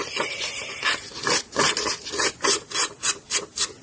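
Fingers pushing small paper scraps out of a freshly die-cut lace pattern in thin yellow paper: faint, irregular scratchy ticks and rubs, a few a second.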